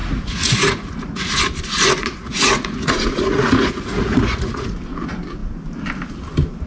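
Silicone spatula scraping a wet, gritty sugar mixture around the inside of a stainless steel pot: a run of hissing scrapes, strongest in the first four seconds, then softer.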